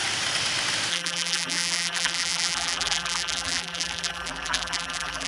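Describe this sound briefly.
Electric model trains running on a layout: a steady rushing whir of motors and wheels on the rails.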